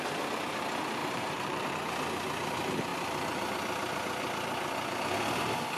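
Caterpillar 428F backhoe loader's diesel engine running steadily, growing a little louder about four and a half seconds in as the front loader bucket is raised.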